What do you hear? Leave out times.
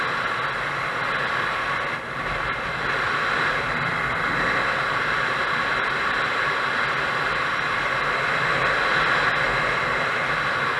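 Motorcycle riding at road speed: a steady rush of wind noise on the microphone over the engine running.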